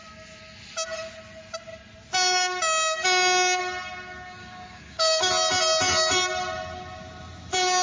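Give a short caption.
SNCF CC72000 diesel locomotive's horn sounded over and over in about a dozen loud blasts, switching between a low and a high note.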